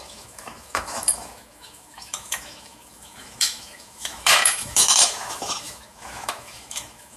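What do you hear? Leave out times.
Small hard parts and tools clicking and clattering on a work surface as an RC buggy's rear end is taken apart and rebuilt: scattered light clicks.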